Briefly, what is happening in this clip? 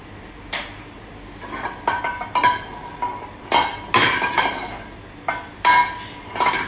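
Metal frying pan knocking and scraping on the gas stove's grate as it is moved and tilted to spread the oil, the pan ringing after the knocks.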